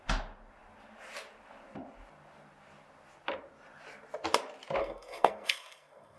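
Kitchen handling sounds: a freezer door opening with a low thump, then a plastic food container set down on the counter and its snap-on lid pried off in a quick run of clicks and knocks.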